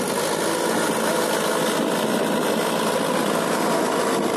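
Sonalika RX-55 tractor's 55 HP diesel engine running steadily under load while pulling a mouldboard plough through soil.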